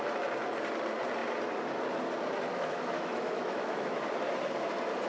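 A loud, steady mechanical running noise that does not change.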